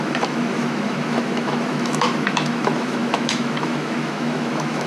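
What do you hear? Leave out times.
Plastic-and-card retail packaging of an adjustable oil filter wrench being handled and pried open by hand.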